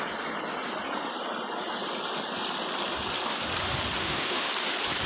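A steady rushing hiss with a high, thin insect trill running over it, growing slightly louder toward the end.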